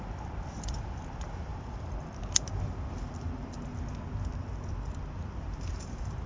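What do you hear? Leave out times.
Light metallic clinks and jingles of via ferrata gear, carabiners and lanyard hardware, now and then.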